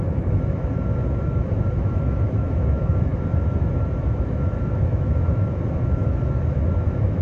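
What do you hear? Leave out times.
Cabin noise inside a Boeing 777-200ER airliner on descent: a steady, deep rush of airflow and engine hum.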